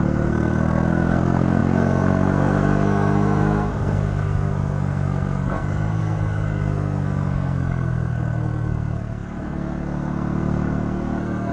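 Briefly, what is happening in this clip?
Yamaha XSR 125's single-cylinder four-stroke engine through its stock exhaust, accelerating through the gears.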